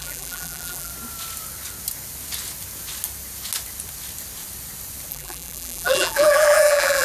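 A rooster crows once near the end: a short first note, then a long held note that falls away at its close. A single sharp click comes about three and a half seconds in.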